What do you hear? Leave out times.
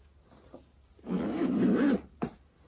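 Packaging and camera accessories being handled: light rustling and rubbing.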